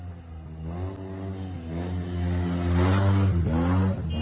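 Sport motorcycle engine revving hard as the bike approaches with two riders aboard, getting louder, its note climbing and falling several times as the throttle is worked for a wheelie.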